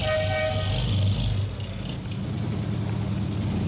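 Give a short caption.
Plymouth GTX 440 V8 running with a deep, lumpy rumble.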